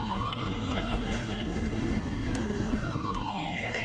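Fire engine siren wailing, heard from inside the cab: the pitch rises for about two seconds, falls, and starts to rise again near the end. Under it runs the steady drone of the truck's engine and road noise.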